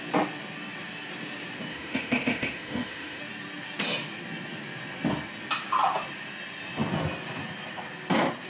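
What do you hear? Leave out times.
Kitchen dishes and utensils clinking and knocking as they are handled and put away at the counter: a string of separate clatters.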